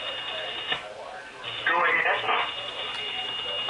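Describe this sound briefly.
Radio repeater courtesy tone on the Skywarn net.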